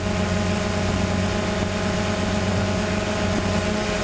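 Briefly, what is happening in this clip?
DJI Phantom quadcopter's motors and propellers running in flight, a steady buzzing hum of several tones over a rush of air, heard close up from the camera on the drone.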